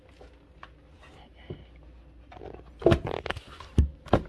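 A few faint ticks, then from about three seconds in a quick series of sharp clicks and knocks, some with a dull thump, from things being handled and switched on.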